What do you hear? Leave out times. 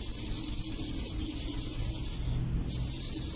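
Broad-tipped felt marker scratching on paper in quick back-and-forth colouring strokes.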